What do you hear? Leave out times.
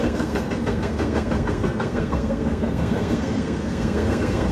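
Double-stack intermodal container train rolling steadily past, its freight car wheels clicking over the rail joints in a continuous clickety-clack and rumble.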